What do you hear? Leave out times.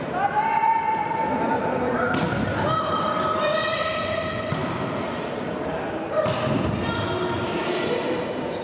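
A volleyball being struck again and again during a rally.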